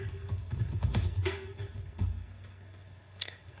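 Typing on a computer keyboard: a quick run of keystrokes for about two seconds, then one more click near the end, over a low steady hum.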